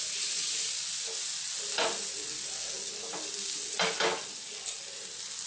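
Lentil fritters frying in oil on a flat tawa: a steady sizzle. Three sharp metallic knocks cut through it, one about two seconds in and a quick pair about four seconds in, as the pan is moved about on the stove.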